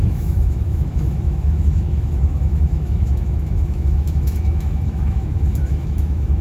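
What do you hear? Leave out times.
Steady low rumble of a moving train heard from inside the passenger carriage, with a few faint light ticks.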